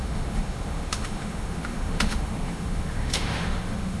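A few scattered clicks of keys on a computer keyboard, irregularly spaced, over a steady low hum.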